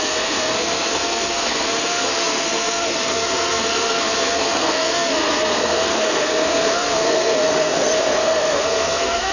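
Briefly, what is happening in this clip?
Ego 56-volt 16-inch brushless chainsaw.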